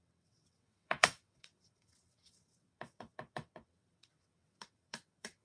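Sharp knocks and taps on a craft desk while a glitter pot and a glittered paper cut-out are handled: one loud double knock about a second in, then a quick run of five taps and three more near the end, as excess glitter is tapped off.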